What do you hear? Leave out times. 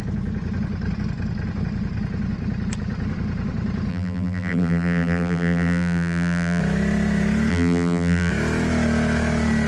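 Can-Am ATV engine running under load as it drives through flooded mud, its revs rising and falling.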